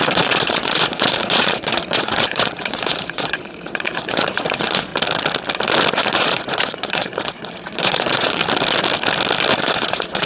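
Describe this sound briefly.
Specialized Stumpjumper mountain bike rolling over a dirt singletrack, heard from a camera on its frame: tyre noise on dirt and rocks with many rattles and knocks from the bike. It gets louder and quieter by turns, with brief lulls.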